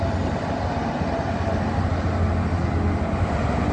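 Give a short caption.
Cat 320D forestry excavator's six-cylinder C6.4 diesel engine running steadily under hydraulic load while the boom and Waratah processor head are moved.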